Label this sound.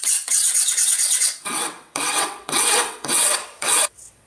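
metal file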